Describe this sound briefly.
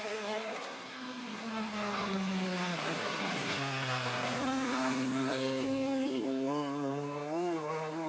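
Engine of a race-prepared hatchback hill-climb car revving hard as it accelerates up the course, its pitch climbing through each gear and dropping at the shifts and at lifts for the bends.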